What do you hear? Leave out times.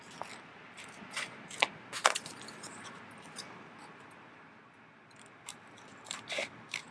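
Scissors cutting through an instant photo print in short, scattered snips, with soft paper handling as the cut-out is set down on the journal page.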